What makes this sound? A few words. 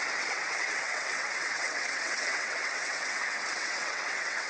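water spray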